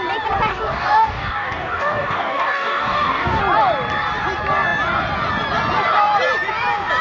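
Spectators shouting and cheering on runners during a race, many voices overlapping without a break.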